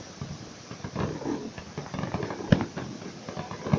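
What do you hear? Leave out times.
Fireworks going off: a scatter of irregular pops and thumps.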